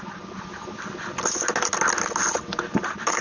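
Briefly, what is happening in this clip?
Loose steel ball bearings from a bicycle freewheel clicking and rattling as they are tipped and picked out of a clear plastic tray onto kitchen paper, with light scraping of the plastic tray.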